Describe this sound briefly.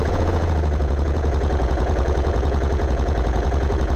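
Yamaha SR400's single-cylinder four-stroke engine running at a steady speed.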